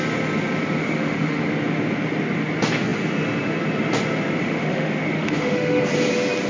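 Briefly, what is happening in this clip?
Automatic tunnel car wash running, heard from inside the car: a steady mechanical rumble and hum.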